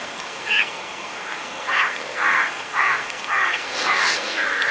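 A bird calling faintly: a few short chirps, then a run of about six harsh, caw-like calls at roughly two a second.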